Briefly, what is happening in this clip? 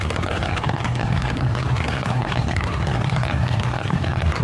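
Rain falling on an umbrella overhead: a dense, irregular patter of drops ticking on the canopy. A low steady hum runs underneath.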